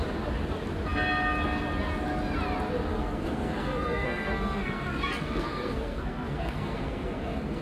Stadtkern, Essen, Deutschland - essen, evangelian market church, bells
Vor der evangelischen Marktkirche. Der Klang der vier Uhr Glocken an einem Samstag Nachmittag. Am Ende plus die Stunden Glocke der in der Nähe stehenden Dom Kirche. Im Hintergrund Stimmen und Schritte auf dem Marktplatz.
In front of the evangelian market church. The sound of the 4o clock bells - at the end plus the hour bells of the nearby dom church.